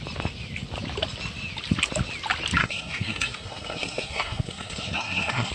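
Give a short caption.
Small birds chirping over and over in short, quick calls, with water lapping against the rocky lakeshore underneath.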